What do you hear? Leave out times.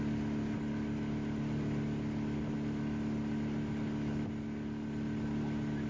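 Boat engine running steadily at cruising speed, under the rush of water and wind.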